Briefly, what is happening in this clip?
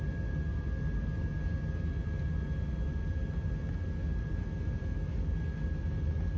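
Jet airliner cabin noise while taxiing, heard from inside: a steady low rumble of the engines and airframe.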